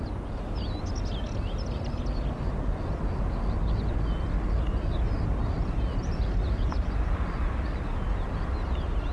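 Distant twin-jet airliner's engines rumbling steadily as it climbs away after takeoff, with small birds chirping throughout.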